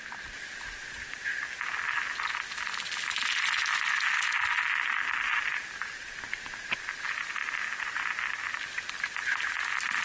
Santa Croce. Seashore.
Recording made with a contact microphone under the sand of the beach
Sorgenti di Aurisina Province of Trieste, Italy